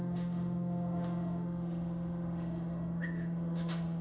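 A steady low hum at one fixed pitch from a running motor or machine, with a sharp click about three and a half seconds in.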